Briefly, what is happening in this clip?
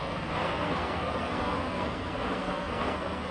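Vehicles driving on a rain-soaked road: a steady hiss of rain and tyres on water, with a low engine hum underneath.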